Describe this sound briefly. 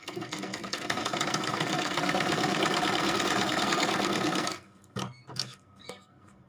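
Sewing machine stitching a seam through light fabric.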